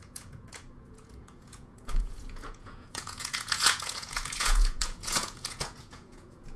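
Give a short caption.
Foil trading-card pack wrappers being torn open and crinkled, with cards handled, in a run of sharp crackles.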